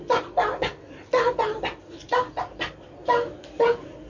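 A man's voice giving short, sharp yelping cries, about eight of them in four quick pairs roughly a second apart.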